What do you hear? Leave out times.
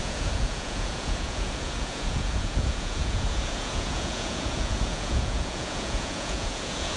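Ocean surf washing in steadily, with slow swells in loudness, and wind rumbling on the microphone.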